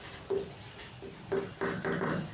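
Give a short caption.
Dry-erase marker writing on a whiteboard: a run of short, faint strokes as a word is written letter by letter, some with a slight squeak.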